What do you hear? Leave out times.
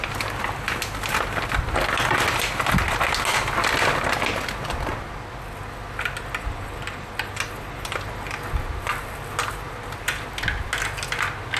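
Shredded mozzarella being sprinkled by hand into an aluminium foil tray, with a plastic cheese bag crinkling.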